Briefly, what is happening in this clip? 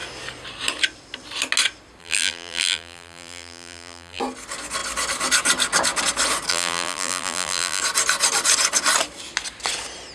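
A flat metal blade scraped and rubbed back and forth over the carburetor mounting flange of a Briggs & Stratton 5 HP engine, cleaning off old gasket residue.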